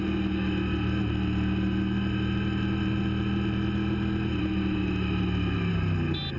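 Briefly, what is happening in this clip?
Sportbike engine running under way.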